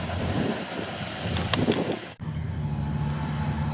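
Diesel combine harvester running as it cuts and threshes rice, a steady engine-and-machinery noise. About two seconds in it breaks off abruptly into a steadier, lower engine hum with a clear pitch, from a tracked rice carrier loaded with bags.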